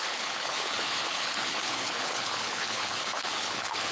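Steady rain falling on pavement, an even hiss with scattered sharp ticks of single drops.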